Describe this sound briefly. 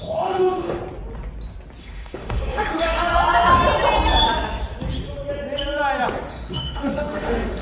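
Badminton rally in a large hall: a few sharp racket-on-shuttlecock hits with hall echo, among repeated short squeaks of sneakers on the wooden court.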